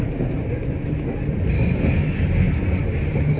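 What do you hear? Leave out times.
Detroit People Mover automated train, a linear-induction-motor car on steel rails, running along its elevated guideway, heard from inside the car. There is a continuous wheel-and-rail rumble.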